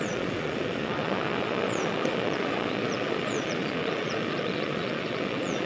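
Steady distant rush of a waterfall, with short, high, downward-sliding bird chirps every second or so over it.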